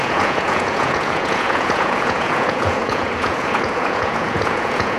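Audience applauding, many hands clapping at a steady level after a speech ends.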